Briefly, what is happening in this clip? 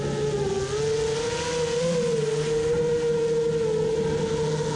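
A small motor's high, steady whine.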